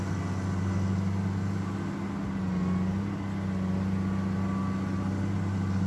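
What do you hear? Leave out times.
Caterpillar 336D LME hydraulic excavator working in clay, its diesel engine running steadily under load.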